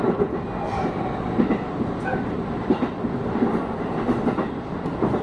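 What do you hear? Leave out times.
JR East 211 series electric multiple unit running, heard from inside the front car.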